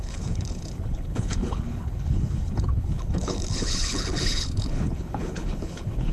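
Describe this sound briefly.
Wind rumbling on the microphone and water washing against a small boat's hull.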